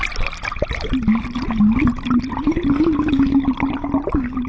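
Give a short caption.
River water rushing and gurgling over a submerged camera microphone in a fast, shallow stream. The sound is loud and muffled.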